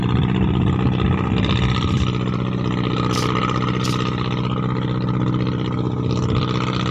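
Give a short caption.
A boat engine running steadily at an even pitch, gradually growing fainter.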